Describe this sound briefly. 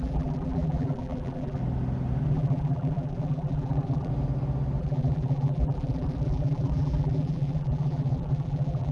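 Car engine and exhaust droning steadily at cruising speed, heard from inside the cabin, with the pitch holding constant.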